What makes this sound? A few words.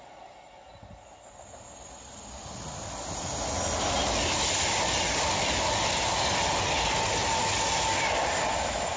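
electric train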